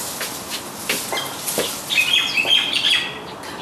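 A small bird chirping a quick run of short high notes from about two seconds in, over a few soft clicks and rustles of a leafy branch being handled.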